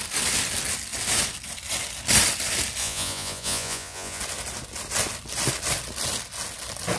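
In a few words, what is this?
plastic bag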